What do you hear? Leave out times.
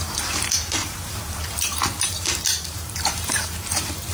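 Chewing and mouth sounds of someone eating, with many short sharp clicks, and chopsticks now and then clicking against the plate, over a low steady hum.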